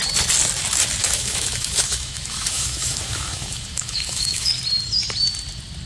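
Light crackles and rustles of forest-floor twigs and leaves under hand and foot, over a steady low rumble. A small bird gives short high call notes in two runs, near the start and about four seconds in.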